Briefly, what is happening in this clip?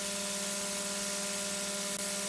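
Steady electrical hum with several fixed tones over an even hiss, the constant background noise of a nest-box webcam's audio feed.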